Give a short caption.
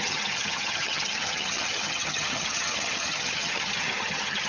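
A small stream running steadily over rock, water trickling and splashing down a narrow rocky channel.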